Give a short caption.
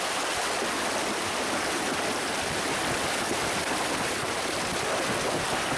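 Wind rushing over a microphone held outside a slowly moving vehicle.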